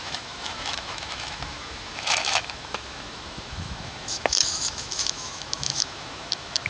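A cat crunching dry kibble from a plastic tub: a scatter of sharp clicks, the loudest about four and a half seconds in. There is a short rustle about two and a half seconds in.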